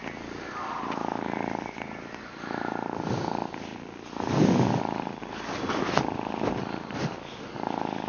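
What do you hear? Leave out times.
Tabby kitten purring close up.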